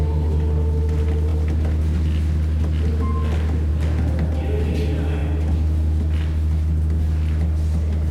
Soundscapes > Indoors
Steps on the Floor and Blips - Biennale Exhibition Venice 2025
The sound of foot steps and some high frequency blips Sound recorded while visiting Biennale Exhibition in Venice in 2025 Audio Recorder: Zoom H1essential
biennale, blip, exhibition, field-recording, floor, granular, low-frequency, museum, step